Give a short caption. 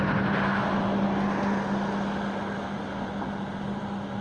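Inland tanker ship passing.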